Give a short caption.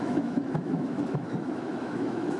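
Tram running, heard from inside the driver's cab.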